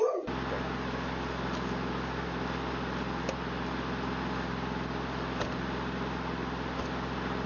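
Steady drone of a car on the move: engine hum under road noise, cutting in suddenly about half a second in.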